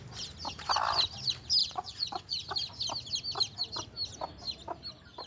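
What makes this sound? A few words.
chicken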